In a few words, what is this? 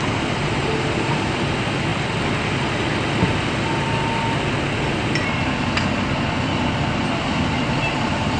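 siren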